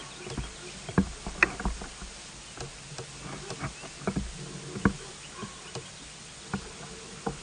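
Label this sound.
kayak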